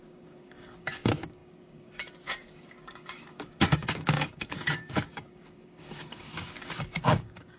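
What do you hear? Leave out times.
Scattered knocks, clicks and rustles from handling gear and moving about inside a truck-bed camper shell, coming irregularly and in small clusters, over a steady hum.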